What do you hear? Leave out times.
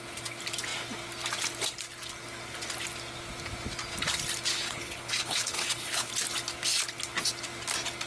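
Small dog splashing water in a plastic kiddie pool, irregular sloshing and splashes as it paws and noses at the water, over a steady low hum.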